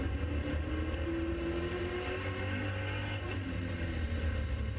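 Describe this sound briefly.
Late model race car engines running at racing speed.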